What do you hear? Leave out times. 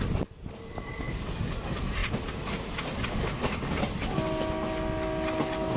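Passenger train coach running along the track: steady rumble of the wheels on the rails with clickety-clack over the rail joints.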